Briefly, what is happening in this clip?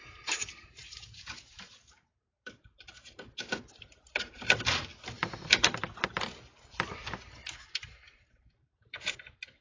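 Hands fitting and handling plastic and metal computer parts inside a PC case: scattered irregular clicks, taps and knocks, with short quiet gaps between bursts.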